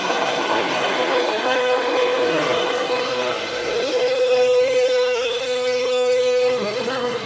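Steady hum of running machinery: one strong, even tone with fainter higher tones above it over a constant hiss, swelling and easing slightly in loudness.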